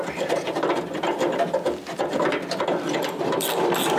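Door hinge bolts being run in with a hand-held tool: a quick run of mechanical clicks that grows sharper and more frequent about three seconds in.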